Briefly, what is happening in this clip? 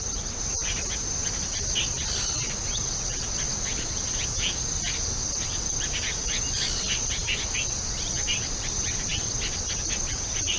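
Steady high-pitched drone of an insect chorus.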